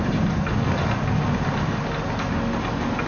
Castello, Venezia, Italy - Confusion at Biennale di Venezia. Creepy.
Binaural recordings. I suggest to listen with headphones and to turn up the volume.
Just shot a "sound-photograph" of this place, during one of the most important Festivals of Art and Architecture of the world. I find it a bit creepy.
Recordings made with a Tascam DR-05 / by Lorenzo Minneci
November 2016